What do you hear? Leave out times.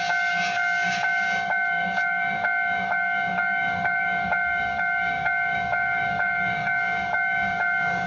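A level-crossing alarm rings in a steady, even rhythm as a steam-hauled passenger train approaches.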